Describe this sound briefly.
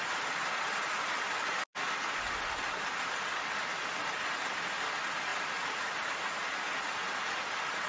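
Steady rain falling, an even hiss of drops.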